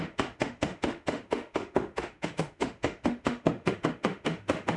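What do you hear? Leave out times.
A tool at work on fasteners in a car's rear wheel well.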